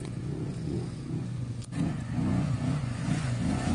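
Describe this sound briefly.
Quad bike (ATV) engines running and revving as the quads churn through deep mud, the engine note rising and falling with the throttle.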